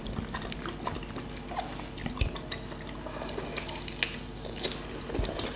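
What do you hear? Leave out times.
Close-miked chewing and mouth sounds of people eating soft lempeng (Malay flour pancake) by hand: scattered small wet clicks and smacks as the pancake is bitten, torn and chewed.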